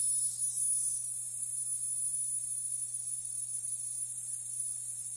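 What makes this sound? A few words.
electrical hum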